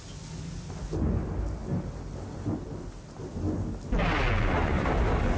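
Rain falling steadily with thunder: a low rumble begins about half a second in, then a sudden loud thunderclap about three and a half seconds in that slowly dies away.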